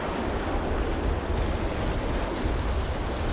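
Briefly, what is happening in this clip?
Fast river water rushing and churning over rocks in a steady, loud wash, with wind buffeting the microphone.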